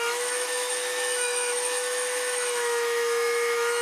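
Table-mounted router spinning a chamfer bit, cutting a chamfer along the edge of an end-grain walnut cutting board: a steady high motor whine whose pitch shifts slightly a couple of times.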